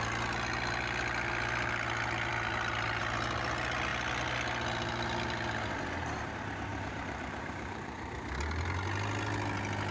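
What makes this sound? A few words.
boat engine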